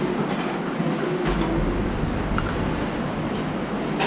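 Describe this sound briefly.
Busy restaurant kitchen during service: a steady rumbling background with indistinct voices and scattered light clinks of metal trays, tweezers and plates.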